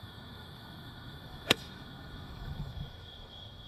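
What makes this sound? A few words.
golf club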